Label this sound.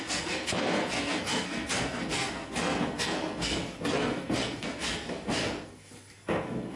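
hand plane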